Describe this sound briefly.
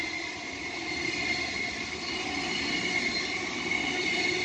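Queensland Rail electric multiple-unit trains at a station platform. First a train passes close by with loud, dense rail running noise.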